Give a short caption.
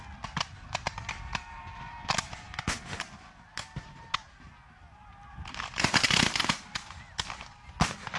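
Black-powder muskets firing blanks in a mock battle: scattered single shots throughout.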